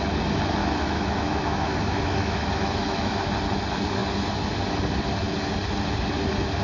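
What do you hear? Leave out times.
Helicopter in a steady hover: an even turbine and rotor drone that keeps the same pitch and loudness.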